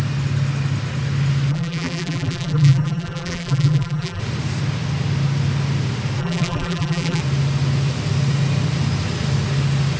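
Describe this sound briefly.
Diesel locomotives of an approaching freight train running with a steady low engine drone that grows gradually louder as the train draws near.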